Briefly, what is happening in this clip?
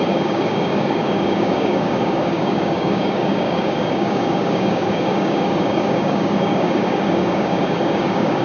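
Airbus A300-600R airliner on final approach.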